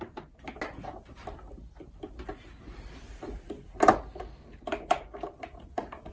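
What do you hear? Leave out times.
Screwdriver backing screws out of the plastic base of a Marantz TT 451 turntable: irregular small clicks and ticks of the driver tip, screws and case, with a few louder clacks.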